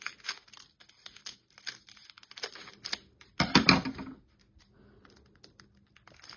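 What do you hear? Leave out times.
Scissors snipping and foil booster-pack wrappers crinkling and tearing as Pokémon card packs are cut open, in a run of quick clicks and rustles.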